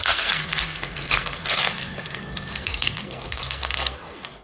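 A trading-card booster pack's shiny plastic wrapper crinkling and crackling as it is torn open by hand, in several sharp crackles.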